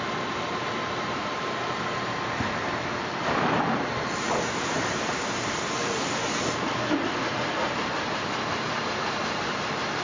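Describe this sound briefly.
Industrial machinery running with a steady mechanical noise and a faint steady whine.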